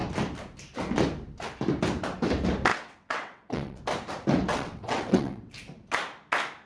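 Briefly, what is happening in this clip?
A group doing body percussion in rhythm: many hand claps and thumps in a dense, interlocking pattern.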